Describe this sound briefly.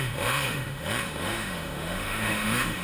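Dirt bike engine revving hard up and down again and again as it climbs a steep loose dirt hill, the rear wheel spinning and throwing dirt, with scraping and clattering.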